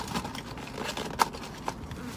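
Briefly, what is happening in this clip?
Foil food wrapper crinkling and rustling in the hands while fried plantain is eaten.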